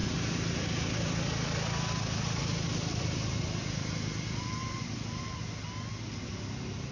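Steady outdoor background rumble with a low hum, with a few faint short chirps in the second half and one sharp click about six and a half seconds in.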